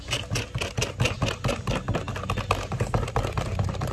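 Banana fritter batter being stirred in a bowl with a utensil: quick, uneven clicking and scraping against the bowl, several strokes a second.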